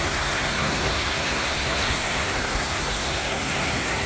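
Steady rushing splash of a waterfall pouring off a rock ledge, with water falling all along the rain-soaked overhang.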